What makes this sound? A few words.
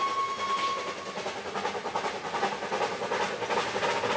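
steam locomotive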